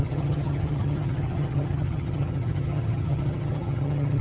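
Demolition derby truck engines idling steadily, a low even rumble.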